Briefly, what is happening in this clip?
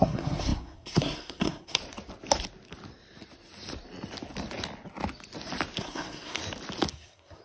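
A cardboard parcel wrapped in packing tape being opened: a paper label tearing, scissors snipping and cutting through the tape and cardboard, and the plastic-taped wrapping crinkling.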